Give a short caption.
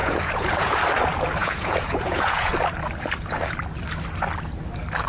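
Shallow water splashing and sloshing at the bank's edge.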